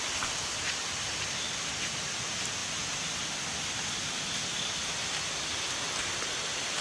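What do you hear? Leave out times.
Rainforest ambience: an even hiss.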